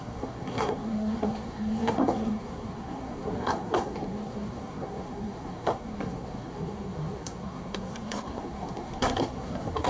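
Scattered metallic clicks and clinks of tools and hardware being worked at a motorcycle's front brake caliper, with a low steady hum for a few seconds after the start.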